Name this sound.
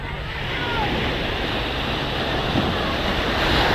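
ocean waves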